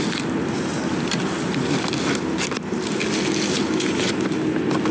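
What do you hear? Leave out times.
Rustling and clattering of discarded store goods being dug through and handled in a dumpster, with many small knocks throughout.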